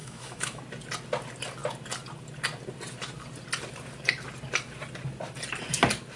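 Close-up eating sounds of salad: chewing with small crunches and scattered soft clicks of forks in the bowls, one click a little louder about five and a half seconds in.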